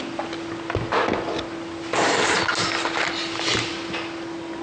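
Handling noises: two light knocks about a second in, then a rustling scrape lasting about a second, over a steady low hum.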